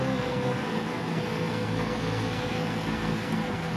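Muddy floodwater rushing past in a fast torrent, a steady, unbroken rushing noise.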